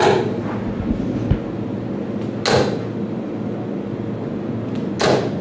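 Three steel-tip darts thrown one after another into a Unicorn Eclipse HD bristle dartboard, each landing with a sharp hit, about two and a half seconds apart.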